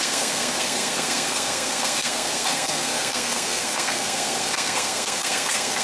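Kitchen knife slicing yuzu peel into fine strips on a wooden cutting board: the blade knocks sharply on the wood at irregular intervals, roughly two a second, coming closer together near the end.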